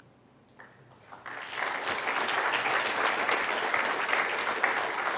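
Audience applauding, starting about one and a half seconds in after a moment of near quiet, then holding steady as many hands clap at once.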